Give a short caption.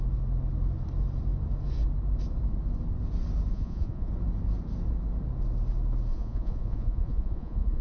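Toyota Land Cruiser Prado driving slowly, with a steady engine and tyre rumble.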